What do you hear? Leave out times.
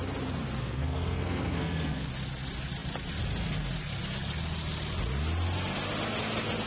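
A motor vehicle's engine running steadily with road noise.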